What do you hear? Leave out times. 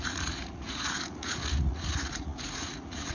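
Steel carburettor jet needle from a Yamaha RXZ being rubbed back and forth on 1000-grit sandpaper to reshape its taper.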